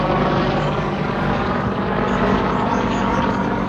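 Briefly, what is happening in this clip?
Helicopter flying overhead: steady rotor and engine noise that grows gradually fainter as it moves away.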